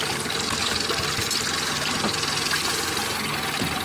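Boat motor running steadily at low trolling speed, with a few sharp knocks and rubbing from the camera being handled.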